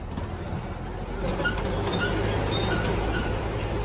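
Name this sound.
tram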